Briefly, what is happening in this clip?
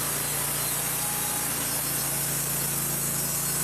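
Portable band sawmill running: the gas engine on the saw head hums steadily while the band blade saws through a walnut log.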